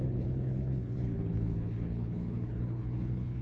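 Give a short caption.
Small petrol motorcycle engine running at steady revs.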